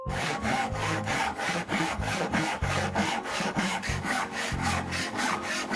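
Hand saw cutting through a wooden log in quick, even back-and-forth strokes, about five a second, starting a moment in.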